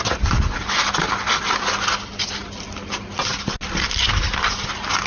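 A strip of corrugated cardboard being folded and creased by hand, making irregular short rustles and scrapes.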